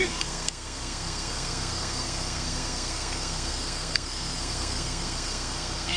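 A steady mechanical hum fills the whole stretch, with a sharp click about a second in and a fainter one about four seconds in.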